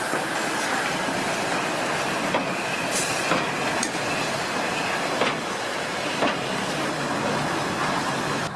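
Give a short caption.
Peppercorn A1 steam locomotive 60163 Tornado and its coaches rolling past close by, the wheels clicking over the rail joints.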